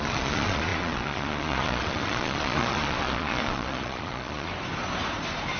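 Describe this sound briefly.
A heavy vehicle running, giving a steady, loud, noisy sound with no clear pitch.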